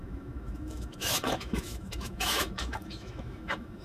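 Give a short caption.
Folding pocket knife being worked in the hand: a few short scrapes and sharp clicks as the blade is swung shut and opened again.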